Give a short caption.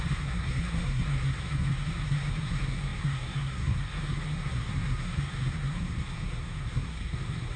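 Turbocharged Toyota 1JZ straight-six in a drifting Corona wagon, revs rising and falling again and again, heard from outside on the roof under a heavy low rumble of wind on the microphone.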